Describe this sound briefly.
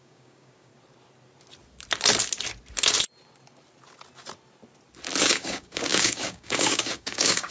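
Slime being handled.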